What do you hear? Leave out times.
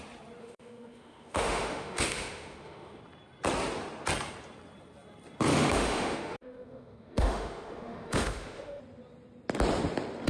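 A 30-shot aerial firework cake firing shell after shell.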